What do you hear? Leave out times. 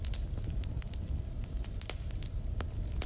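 Fire crackling steadily.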